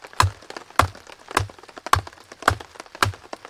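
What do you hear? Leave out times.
A hand saw cutting through a dead branch in three spells of rasping back-and-forth strokes.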